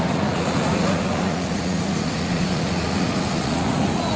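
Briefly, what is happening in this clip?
A large tour bus driving close past, its engine drone over steady road traffic noise, with motorcycles passing.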